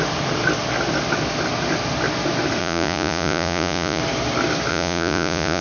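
Steady bubbling and trickling of aquarium water, with a busy run of small blips over an even background noise.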